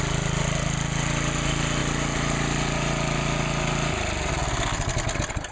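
Briggs & Stratton Sprint II 3.75 hp single-cylinder four-stroke mower engine running steadily at speed. About three and a half seconds in it is shut off: the pitch falls and the firing slows into separate chuffs until the engine stops about two seconds later.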